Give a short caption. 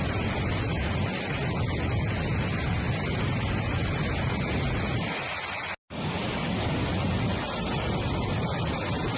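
Floodwater of the Krishna River below Prakasam Barrage rushing and churning in heavy, turbulent waves: a loud, steady rushing noise.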